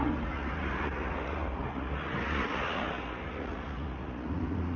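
Busy city street ambience: a steady low rumble, with a rushing noise that swells and fades in the middle.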